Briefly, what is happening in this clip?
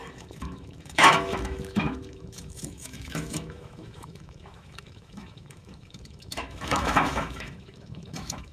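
Wood fire crackling and popping in a rusty steel drum while the burning logs are stirred with a metal poker.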